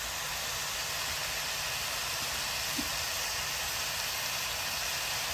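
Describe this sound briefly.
Chicken pieces in onion-ginger-garlic paste sizzling steadily as they fry in oil in an aluminium kadai.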